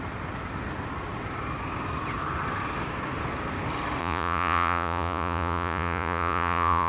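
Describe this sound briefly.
Crows cawing while a train led by a Class 73 electro-diesel locomotive, running on its diesel engine, approaches, its rumble growing steadily louder.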